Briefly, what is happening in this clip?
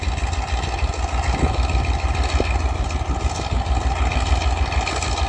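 EMD G22U diesel-electric locomotive with its 12-cylinder two-stroke engine running as it approaches at low speed.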